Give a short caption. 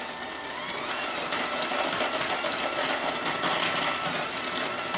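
Electric hand mixer running, its beaters creaming shortening, sugars and egg in a glass bowl.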